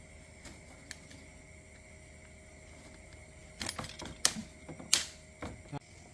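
A quick run of about ten sharp clicks and taps starting about three and a half seconds in, two of them much louder, over a faint steady hum.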